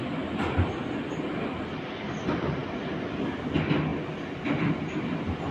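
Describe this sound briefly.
Type 81-722.1 metro car running at speed in the tunnel, heard from inside the passenger saloon.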